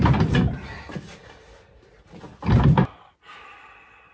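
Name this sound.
metal clanking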